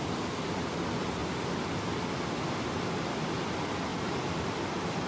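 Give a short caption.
Jaldhaka river rapids.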